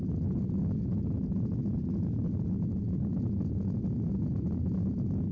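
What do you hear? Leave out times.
Boeing 737-800's CFM56 jet engines heard from inside the cabin.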